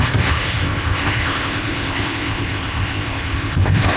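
Steady low hum inside a Range Rover's cabin, with a few light clicks in the first half second and a louder knock about four seconds in.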